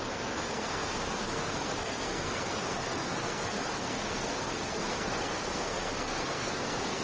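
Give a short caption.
Small waterfall pouring into a rocky creek pool: a steady, loud rush of falling water.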